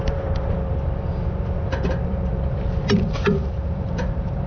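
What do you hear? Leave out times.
Tractor engine running steadily at idle under scattered knocks and scrapes as clumps of mud and corn stalks are knocked off the blades of a disc harrow.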